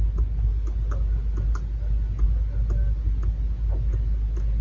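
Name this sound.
clicks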